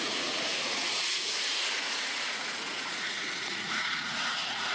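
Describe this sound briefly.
F-16 fighter jet's engine roaring at full takeoff power in afterburner during its takeoff roll. The roar is loud and continuous, with a sweeping, phasing rise and fall in pitch as the jet passes and climbs away.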